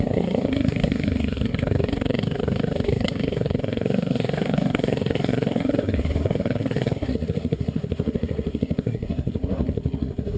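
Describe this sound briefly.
Motorcycle engine running while riding a dirt road, its pitch rising and falling with throttle and gear changes.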